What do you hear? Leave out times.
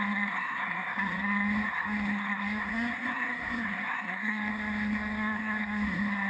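Mini jet boat's engine running steadily under way.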